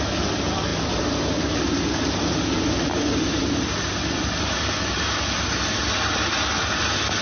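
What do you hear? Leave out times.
Steady drone of fire apparatus engines running at a working fire.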